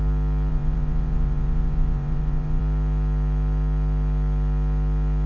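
Loud, steady electrical mains hum in the sound system: a low drone with a stack of steady higher tones, unchanging throughout. Right at the end a man's voice begins to chant.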